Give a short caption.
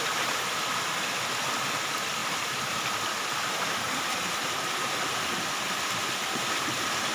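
Shallow stream rushing over rocks, a steady loud wash of running water, with a faint steady high tone running under it.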